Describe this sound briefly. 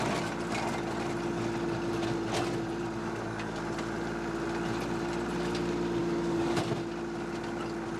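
Kioti compact tractor's diesel engine running steadily under load while driving a Terra-Force three-point rotary tiller through rocky clay soil, with scattered short knocks throughout.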